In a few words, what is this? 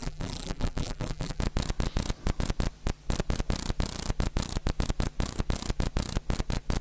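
static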